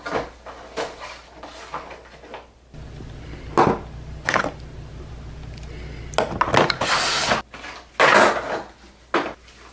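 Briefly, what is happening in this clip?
Small lidded cosmetic jars and cardboard shipping boxes being handled on a table: scattered clicks and knocks as jars and boxes are picked up and set down.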